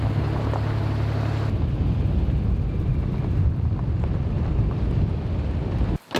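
Vehicle driving on a gravel road: a steady low rumble of engine and tyres with wind buffeting the microphone. It cuts off abruptly near the end, and a single sharp thump follows.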